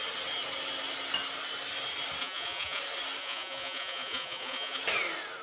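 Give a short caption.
Electric hand mixer with dough hooks kneading flour into a shortcrust dough of butter, sugar and egg yolk.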